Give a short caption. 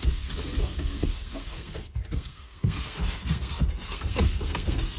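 Cloth rag rubbing back and forth over a freshly sanded countertop in uneven strokes, wiping off sanding residue with acetone cleaner before painting.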